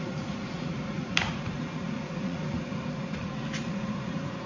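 Philips air fryer running with a steady fan hum and a faint steady tone. A knife knocks sharply once on a wooden cutting board about one and a half seconds in, and more lightly near the end, while it cuts crescent-roll dough.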